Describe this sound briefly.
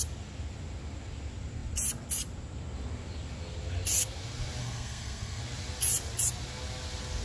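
Aerosol spray-paint can giving short bursts of spray: eight quick hisses in groups of three, two, one and two.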